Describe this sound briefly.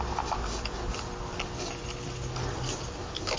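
Small screwdriver driving metal screws into a plastic plasma cutter torch handle: scattered light clicks and scrapes.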